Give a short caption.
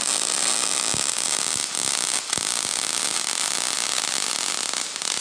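Wire-feed MIG welder arc crackling steadily as a bolt is welded onto a steel I-beam.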